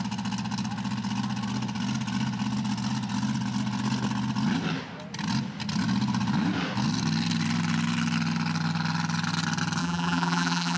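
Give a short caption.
Supercharged big-block Chevy V8 of a mud-bog mega truck running steadily.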